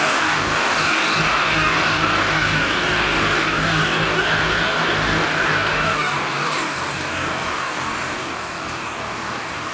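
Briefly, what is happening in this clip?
Traffic climbing a steep hill: cars and trucks passing close by, a steady engine hum with tyre and road noise.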